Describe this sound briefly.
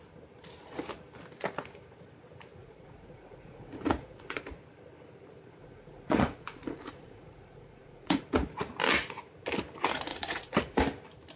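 VHS cassettes and their cases being handled by hand: irregular plastic clicks and knocks with rustling of the sleeves as a tape is taken out and turned over.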